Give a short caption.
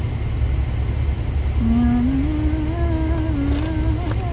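Steady low road and engine rumble of a moving car heard inside the cabin.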